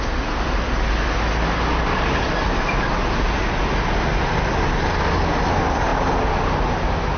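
Steady city road traffic noise: a dense, loud low rumble with no single vehicle standing out.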